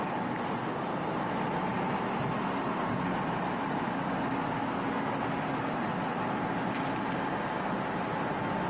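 Steady street traffic noise with the engines of heavy emergency trucks running, a low even hum with no sirens.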